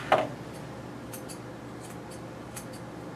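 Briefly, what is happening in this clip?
Grooming shears snipping dog hair: a handful of short, light, irregularly spaced snips.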